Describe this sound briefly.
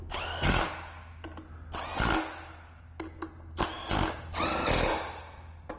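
Cordless Milwaukee power driver running down the intake manifold bolts in five short bursts. In each burst the motor whirs up in pitch and winds back down as the bolt seats.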